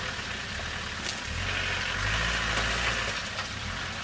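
Land Rover Discovery's engine working under load as it climbs out of a muddy water hole, swelling in the middle as the driver gives it more throttle, with the tyres churning through mud. A single sharp click about a second in.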